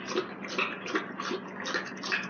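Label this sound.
dog lapping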